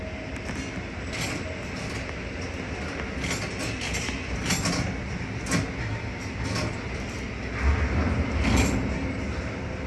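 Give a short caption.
Panamax ship-to-shore container crane running, heard from inside the operator's cab that rides with the trolley. It is a steady low rumble like a rolling rail car.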